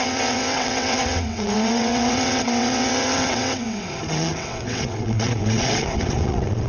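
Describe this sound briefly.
Demolition derby truck's engine with open headers, heard from inside the cab. It is revved up and down in repeated rising sweeps.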